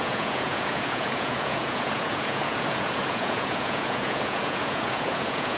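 Shallow, rocky stream running steadily over stones: an even, unbroken sound of flowing water.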